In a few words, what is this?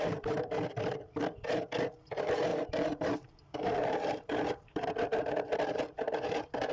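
spoon scraping frost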